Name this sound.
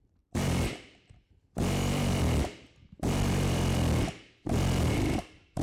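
air hammer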